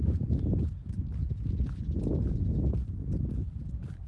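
Footsteps of a person walking, over a heavy low rumble on the handheld phone's microphone.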